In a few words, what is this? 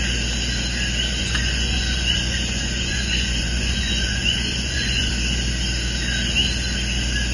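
insects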